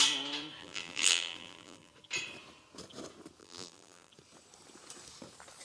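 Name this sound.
metal pipe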